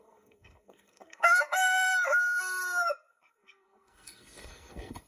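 A rooster crowing once, a full cock-a-doodle-doo of several syllables lasting under two seconds, starting about one and a half seconds in. A softer rushing noise follows near the end.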